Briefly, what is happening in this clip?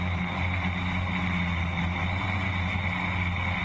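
A tricopter's three electric motors and propellers running steadily in flight, heard from the camera mounted on the craft as a loud, even drone.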